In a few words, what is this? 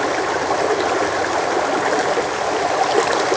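stream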